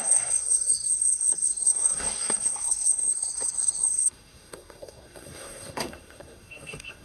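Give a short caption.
A giant snakehead splashing at the water's surface as it strikes, over a steady high-pitched chirring of insects.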